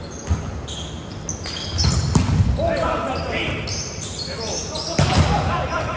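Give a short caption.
Indoor volleyball rally on a hardwood gym floor: sneakers squeak in short high chirps, the ball is struck and feet land with thuds, and players shout, all echoing in a large hall.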